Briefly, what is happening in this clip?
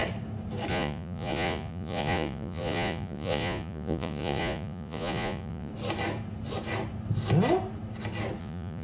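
Kitchen knife slicing a red onion into thin rings on a plastic cutting board.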